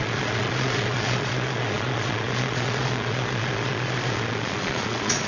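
Steady low hum and hiss of background noise, with a brief click near the end.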